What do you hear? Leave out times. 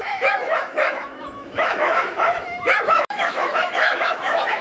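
A pack of shelter dogs barking.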